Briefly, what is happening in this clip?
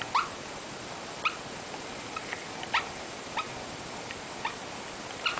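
Pet rosella chattering in bursts of rapid, high repeated notes.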